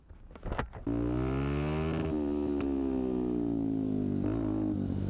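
Benelli TNT 125's single-cylinder engine running as the bike pulls away, its note climbing and then easing back, with a change in pitch near the end. Two sharp knocks come before the engine sound sets in, at the start and about half a second in.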